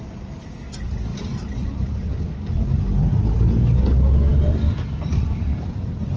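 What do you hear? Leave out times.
Car driving, heard from inside the cabin.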